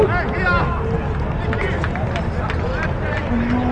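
Voices around an outdoor soccer match: scattered shouts and calls with sideline chatter, including a short held call near the end, over a steady low outdoor rumble.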